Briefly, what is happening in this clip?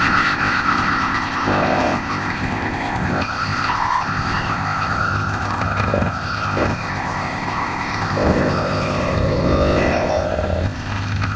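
Motorized bicycle's small engine running under way.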